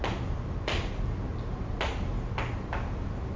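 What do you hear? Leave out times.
Chalk tapping on a chalkboard as numbers are written: about a dozen short, sharp taps at irregular intervals over a steady low room hum.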